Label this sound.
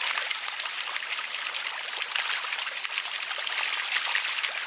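fish splashing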